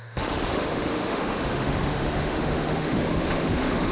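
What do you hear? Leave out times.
Electric snow bike's Lightning Rods Big Block motor running with a steady hum that fades as the bike pulls away towing a skier.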